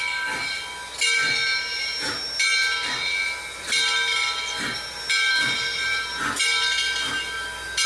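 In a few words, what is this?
locomotive bell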